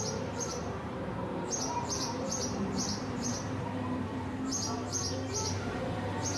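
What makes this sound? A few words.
sparrow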